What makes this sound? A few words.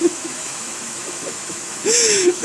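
cat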